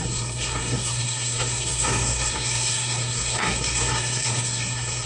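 Baby spinach sizzling as it stir-fries in a skillet, a steady hiss, while metal tongs turn the leaves. The tongs knock against the pan now and then, with one sharp clack a little past halfway that is the loudest sound.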